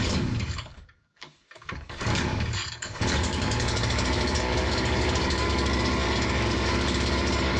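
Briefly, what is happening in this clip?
Two-stroke engine of a Bolat Atak 570 brushcutter being started: a couple of brief bursts.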